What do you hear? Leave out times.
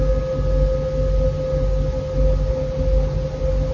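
A single faint struck bell tone, such as a meditation singing bowl, ringing on and fading very slowly.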